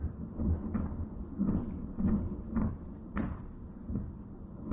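Munitions detonating in a burning ammunition depot, heard from afar as a rapid, uneven run of deep booms, about eight in five seconds, one sharper crack about three and a half seconds in.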